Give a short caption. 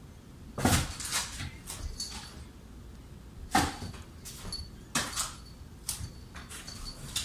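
A cat playing with a wand toy: irregular rustles, light thumps and scuffs from the toy's streamer and the cat's leaps and landings.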